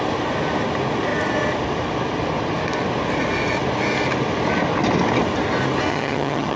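Small four-wheeled ride-on vehicle driving past, a faint motor hum over a steady hiss of tyre and street noise, with a brief louder sound a little past halfway.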